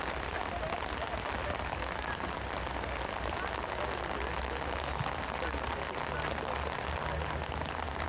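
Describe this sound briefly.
Steady, dense patter of rain on a surface.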